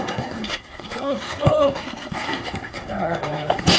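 Players' voices calling out during handball play, mixed with footsteps and knocks of the ball on the court. A sharp, loud hit comes near the end.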